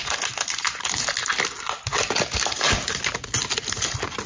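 Foil wrapper of an Upper Deck hockey card pack crinkling and tearing as it is pulled open by hand: a dense, irregular run of sharp crackles.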